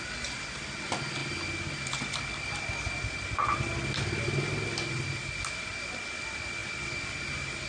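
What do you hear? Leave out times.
A scattering of short, sharp plastic clicks and taps as the HP ProBook 450 G0's screen bezel is pried and worked loose by hand and with a small screwdriver.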